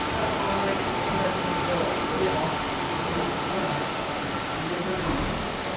Squeaky iron gate with cascading water background